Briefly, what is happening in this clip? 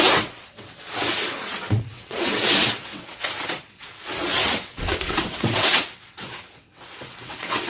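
Clear plastic wrap crinkling and rustling in irregular bursts as it is pulled and peeled off a cardboard box.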